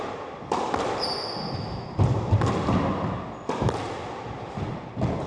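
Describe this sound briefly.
Squash rally in an echoing court.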